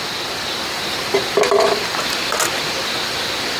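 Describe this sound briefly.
Wood and hand tools being handled on a log workbench.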